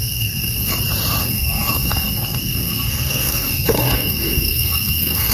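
Steady chorus of night insects, several high-pitched trills held at different pitches. A few faint clicks and rustles come about two and four seconds in, as pliers work a hook out of a fish's mouth.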